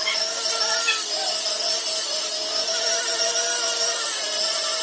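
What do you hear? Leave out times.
Handheld rotary tool whining steadily as its small bit grinds and finishes a carved silver ring, the pitch sagging briefly now and then as the bit is pressed into the metal.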